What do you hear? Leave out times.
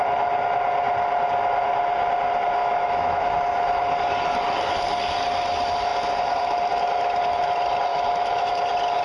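Tinplate model train running steadily on its track, heard from a car riding on the train: a constant high-pitched electric motor whine over the rolling noise of the wheels on the rails.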